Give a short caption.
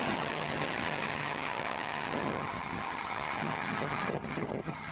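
A WAP-7 electric locomotive hauling the Rajdhani Express approaches at speed, its noise building.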